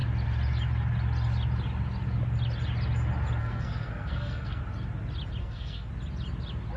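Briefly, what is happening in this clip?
A sheep drinking from a water tub, with short ticking sounds throughout. Birds chirp now and then.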